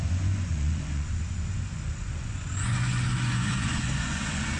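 Engine of a VW Käfer (Beetle) buggy running under load, revving up about three seconds in as it pulls a stuck car out of the mud.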